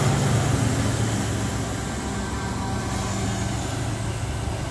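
A CSX diesel locomotive running as a mid-train distributed-power (DPU) unit passes close by, its engine drone steady and loud over the rumble of the train rolling on the rails, easing off a little as it moves on.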